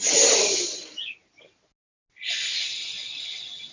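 A man's deep, audible breathing during a breathing exercise: a breath drawn in through the nose just after the start, fading over about a second, then a quieter, steadier slow breath out from about two and a half seconds in, lasting over a second.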